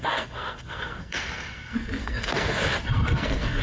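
A short breathy laugh and breathing, with two sharp knocks a little over a second apart as ground balls are fielded with a lightweight Wilson A450 baseball glove.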